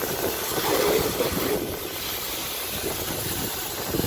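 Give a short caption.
Water from a garden hose spraying against a car's side panels and windows, a steady hiss as the soap is rinsed off.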